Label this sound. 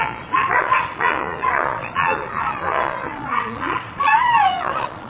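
puppy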